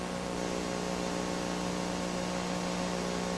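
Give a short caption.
Steady electrical hum with hiss, unchanging throughout and with no other sound: the empty sound track of a transferred silent home movie.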